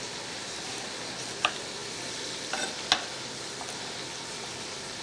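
Minced meat sizzling steadily as it fries in oil, with a few sharp knife taps on a wooden cutting board as tomatoes are diced, the loudest about three seconds in.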